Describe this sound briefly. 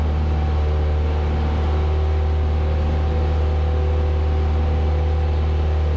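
Engine of a motorized outrigger boat (bangka) running steadily under way with a deep, even drone.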